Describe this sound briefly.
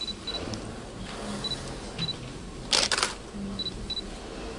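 Camera shutters firing several times at a posed group photo, some clicks in quick pairs. Between them come short high beeps, mostly in pairs, typical of cameras confirming focus.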